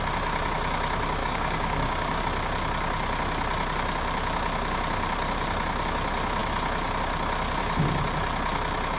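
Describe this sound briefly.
Garbage truck running while it tips its load of trash, with a steady engine and machinery hum.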